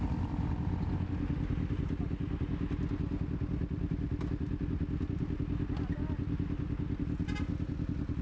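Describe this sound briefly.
Motorcycle engine running steadily under way, a loud, even, low-pitched note.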